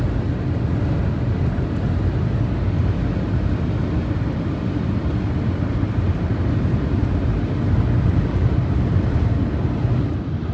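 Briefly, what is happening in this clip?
Steady low rumble of road and tyre noise from a 2011 Toyota Prius driving along while towing a trailer.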